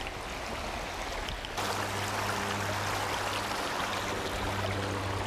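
Ravine stream flowing, a steady rush of water that gets suddenly louder about two seconds in. A steady low hum joins it at the same moment.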